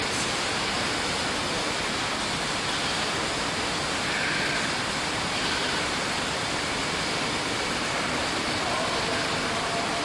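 Steady, even hiss of room tone and microphone background noise, with no speech.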